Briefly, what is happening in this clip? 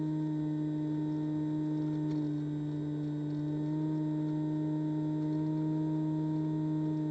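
Multiplex EasyStar RC plane's electric pusher motor and propeller running steadily at cruise throttle, picked up by the onboard camera as a constant droning hum.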